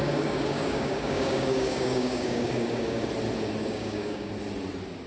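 Metro train running along the station platform: a steady rumble with a low motor hum. It eases off and fades out near the end.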